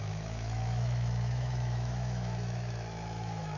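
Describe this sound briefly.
Diesel tractor engine running hard under load, its pitch shifting as it works, with a crowd's voices mixed in.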